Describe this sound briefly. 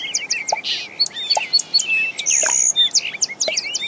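Birds chirping and calling, many short high chirps and whistles in quick, overlapping succession.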